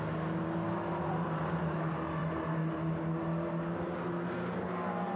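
Lightning Rods saloon race cars' engines running at speed as the pack laps an oval track, a steady mix of engine notes.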